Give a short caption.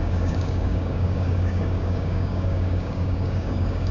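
Cabin noise inside an OTOKAR Navigo T bus under way: a steady low engine hum mixed with road and tyre noise.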